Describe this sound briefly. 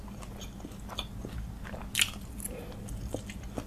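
Close-miked chewing and biting: wet mouth clicks and soft crunches scattered through.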